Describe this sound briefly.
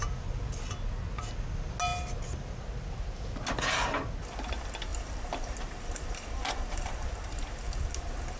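Cookware clinking and scraping as a stir-fry is scraped out of a wok into a bowl.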